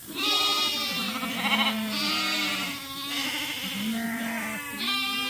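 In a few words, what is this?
sheep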